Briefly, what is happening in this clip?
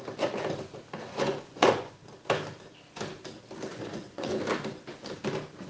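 Plastic frame of a leg massage machine being assembled by hand: irregular knocks, clicks and rubbing of the plastic parts.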